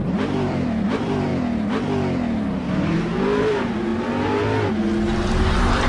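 An engine revving in repeated blips, its pitch climbing and dropping several times, then holding at a steady pitch from about four and a half seconds in.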